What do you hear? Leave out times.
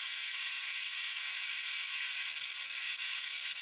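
A steady, even hiss with no hammer blows to be heard.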